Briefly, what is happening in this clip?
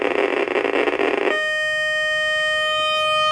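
Geiger counter (Berthold LB 1210 B ratemeter) clicking so fast at a radioactive sample that the clicks run together into a loud crackling buzz.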